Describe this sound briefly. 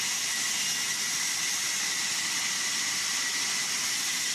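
Sawmill band saw running steadily as a log is fed through it, the blade ripping lengthwise through the wood with a constant whine and hiss.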